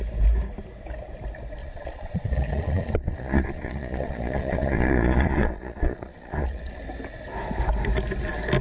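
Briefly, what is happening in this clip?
Scuba diver breathing underwater through a regulator.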